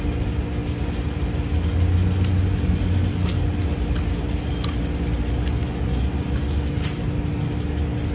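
A steady low mechanical hum with a faint steady tone running through it, and a few faint clicks.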